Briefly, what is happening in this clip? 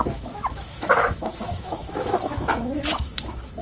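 Chickens clucking in short, scattered calls.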